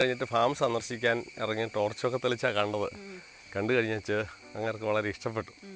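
People talking close to the microphone over a steady, high-pitched insect chorus that holds several thin, even pitches without a break.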